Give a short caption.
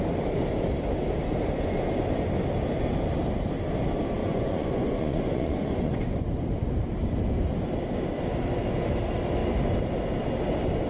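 Motorcycle engine running at road speed under loud, steady wind rush on a rider-mounted camera.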